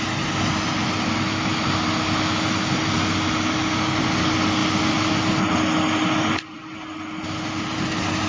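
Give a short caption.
John Deere 7530 tractor running under load, pulling a Massey Ferguson 2270 large square baler as it picks up and bales straw, with a steady drone from the machinery.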